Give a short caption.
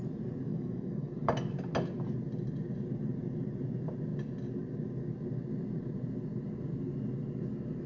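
Granite-coated metal loaf pan clicking and knocking against a ceramic plate a few times as it is turned over and lifted off to unmould a cake.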